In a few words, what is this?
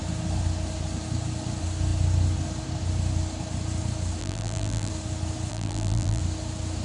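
chassis dynamometer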